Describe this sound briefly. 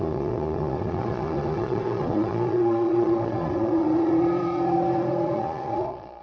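Sustained distorted electric-guitar feedback drone through the amplifier, several pitches wavering and gliding over one another.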